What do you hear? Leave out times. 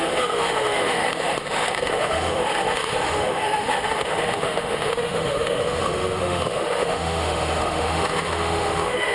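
Small moped engine running under way at a steady speed.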